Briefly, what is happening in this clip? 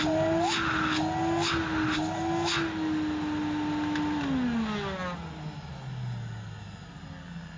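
Electrolux 305 cylinder vacuum cleaner running while its suction inlet is blocked and unblocked by hand over and over: each opening gives a short rush of air, and the motor note wavers with the changing airflow.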